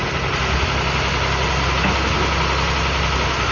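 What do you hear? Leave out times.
Caterpillar 320L crawler excavator's diesel engine running while the boom and bucket are worked.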